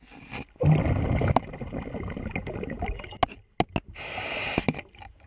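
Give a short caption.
Scuba diver breathing through a regulator underwater: a short hiss on each inhale.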